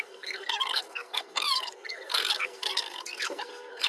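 Adhesive tape being pulled off its roll and wrapped around a stick, in a series of short, high squeals and rasps.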